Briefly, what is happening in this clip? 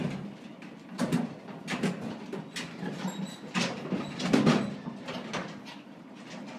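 Pigs grunting while piglets jostle about, with many sharp clicks and knocks of hooves and bodies on the slatted floor and metal crate bars.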